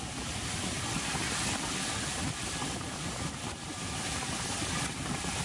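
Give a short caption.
Wind buffeting the microphone on a moving motorbike, a steady rumbling rush of air.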